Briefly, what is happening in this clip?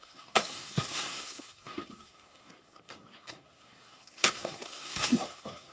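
Dodos, a pole-mounted oil palm harvesting chisel, thrust into the frond bases of a low oil palm.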